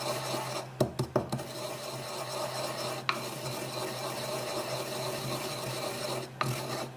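Wooden pestle grinding Marie biscuits to fine crumbs in a wooden mortar: a steady, rasping grind, with a few knocks of the pestle about a second in and again near the end.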